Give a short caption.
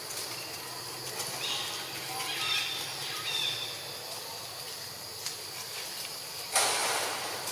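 Steady high-pitched insect drone of the forest.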